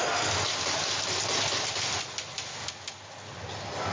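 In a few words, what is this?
airsoft gun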